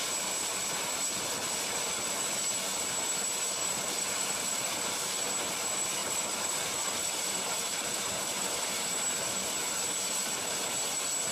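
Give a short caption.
Helicopter on the helideck with its turbine engines running and rotors turning: a steady high whine over a broad rushing noise, unchanging throughout.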